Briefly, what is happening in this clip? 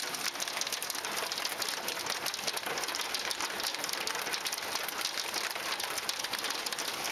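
Hail and heavy rain pelting down, a dense, steady clatter of countless small impacts with no let-up.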